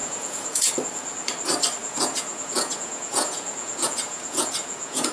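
Large steel tailor's shears snipping through cloth in a string of short cuts, about two a second, cutting a rounded curve into folded fabric.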